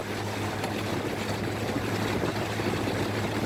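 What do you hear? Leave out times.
Snowmobile engine running steadily under way, heard from on board, with a rushing of track, snow and wind on the microphone.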